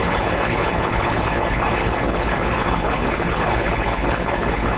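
Steady background noise with a low hum and no distinct events: room tone.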